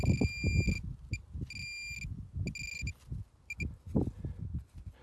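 Metal detector beeping in a high, steady tone in on-off bursts of different lengths, sounding over loose soil to signal buried metal. Underneath, the soil being handled rustles and knocks irregularly.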